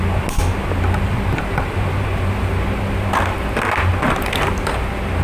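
Handling noise from a vlogging kit's plastic stand and phone clamp being picked up and set down: sharp clicks and knocks, a few at first and then a quicker run near the end, over a low steady hum.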